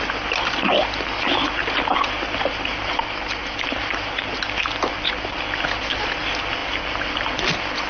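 Greedy, noisy chewing of roast chicken torn off the bone: irregular wet smacks and clicks of lips and teeth.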